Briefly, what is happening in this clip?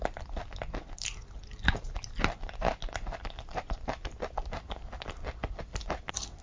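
Close-miked mouth sounds of eating a creamy dessert off a spoon: wet chewing and smacking with many small crunches and clicks, coming irregularly throughout.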